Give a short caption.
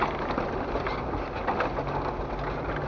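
Jeep crawling over a rocky, muddy dirt trail: a low engine hum under a constant crackle and clatter of tyres on stones and mud, with a few louder knocks.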